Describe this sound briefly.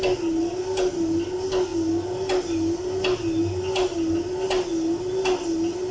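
Front-loading washing machine running a wash cycle, laundry tumbling in the drum: a steady motor hum whose pitch wavers evenly up and down.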